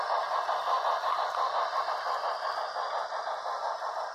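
HO scale model train running along the track: a steady rattling hum with a quick, even pulse.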